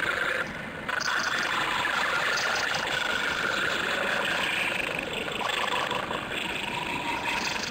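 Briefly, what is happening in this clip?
Garbled, warbling voice audio over a video-conference link.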